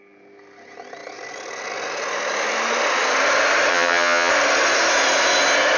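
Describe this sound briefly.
Evolution R255SMS multi-material sliding mitre saw.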